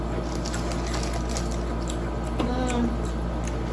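Dry Very Berry Cheerios crunching as they are chewed: a run of small crisp crackles, with a short closed-mouth "mm" about two and a half seconds in.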